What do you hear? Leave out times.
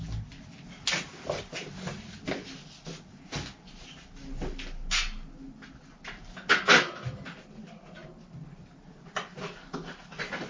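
Bicycle tyre and inner tube being handled and worked onto a wheel rim by hand: irregular rubber rubbing, rustling and clicks.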